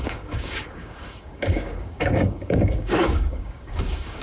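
Soft rubbing and a few light knocks from banded stacks of banknotes being set into a metal cash box, most of them about halfway through.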